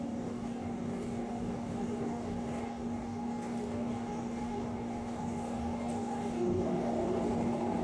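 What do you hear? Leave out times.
JNR 583 series electric train idling at the platform, its onboard equipment giving a steady electrical hum.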